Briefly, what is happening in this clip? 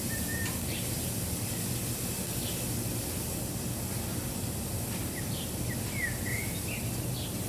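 Liver kabab skewers sizzling on a hot iron tawa.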